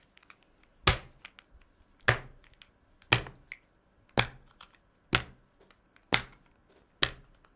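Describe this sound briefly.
Plastic felt-tip markers knocking on a tabletop.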